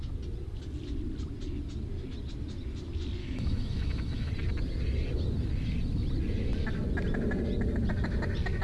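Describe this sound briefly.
Mallards quacking.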